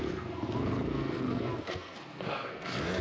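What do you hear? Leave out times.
Single-cylinder four-stroke Kawasaki KLX dirt bike engine, built up with a 170cc big-bore kit and an aftermarket exhaust, revving up and down over and over as it pulls up a hill climb.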